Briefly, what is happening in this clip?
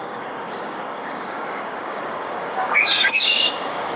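Birds calling.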